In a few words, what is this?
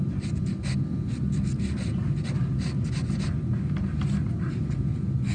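pencil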